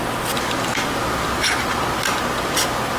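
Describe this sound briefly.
Small plastic spatula scraping and tapping on a plastic candy-kit tray, trimming excess dough off a flower-shaped donut mold.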